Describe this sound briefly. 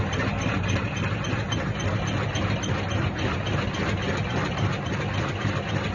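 Vibration test machine running steadily, shaking trays packed with cylindrical lithium battery cells: a continuous mechanical noise with a fast, even pulse.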